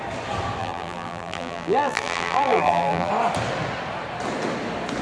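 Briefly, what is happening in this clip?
Roller hockey play: sticks and puck knocking and thudding against the boards, with spectators shouting now and then.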